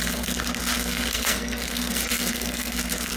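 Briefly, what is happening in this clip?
Packaging crinkling in a run of short, irregular rustles as it is handled and opened, over a steady low hum.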